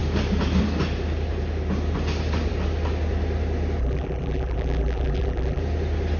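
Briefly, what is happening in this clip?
An EMU900 electric multiple-unit commuter train standing at the platform: its onboard equipment gives a steady low hum with a steady tone on top.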